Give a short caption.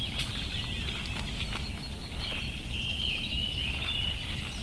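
Ospreys at the nest calling.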